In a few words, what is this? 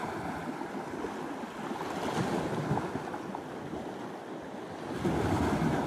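sea waves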